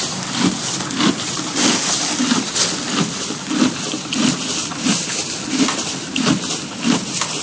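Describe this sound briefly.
Horse munching hay.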